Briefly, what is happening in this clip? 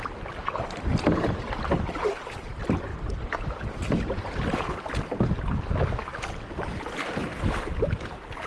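Kayak paddle strokes splashing and choppy waves slapping against a sit-on-top kayak's hull, with wind buffeting the microphone as a low rumble.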